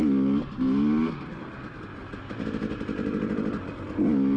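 KTM EXC 250 TPI single-cylinder two-stroke dirt bike engine revved in two quick rising bursts at the start, running steadier in between, then a third sharp rev near the end. These are throttle bursts to lift the front wheel in wheelie practice.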